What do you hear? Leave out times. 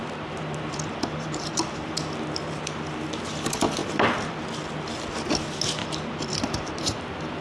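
Fresh evergreen sprigs rustling and crackling as they are worked into a wreath by hand, with scattered light ticks.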